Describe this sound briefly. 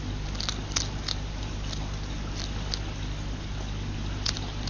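A hedgehog crunching dry pellet food from a tray.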